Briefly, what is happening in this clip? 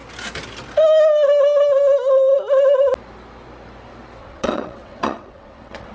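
Paper bag rustling and aluminium foil crinkling as a foil-wrapped sandwich is unwrapped, with scattered clinks and knocks of a plate on the counter.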